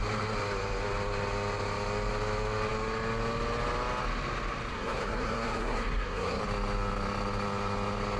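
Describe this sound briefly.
Racing kart engine on track, heard from the driver's helmet.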